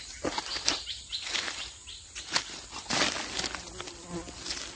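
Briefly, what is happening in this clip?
Footsteps crunching through dry leaf litter and twigs on a forest floor, with leaves rustling.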